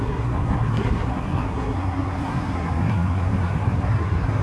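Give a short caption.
Interior of a Scania K114 IB coach at motorway speed: its 11-litre inline-six diesel drones steadily under tyre and road noise.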